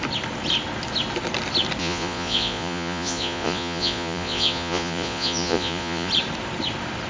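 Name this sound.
birds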